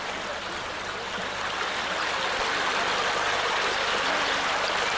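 Shallow stream running over a stony bed, a steady rushing of water that grows a little louder about halfway through.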